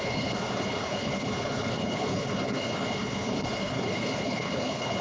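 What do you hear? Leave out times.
Cab noise of a stationary Sapporo streetcar.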